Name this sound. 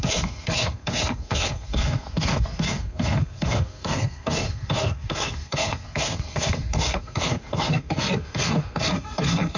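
hoof rasp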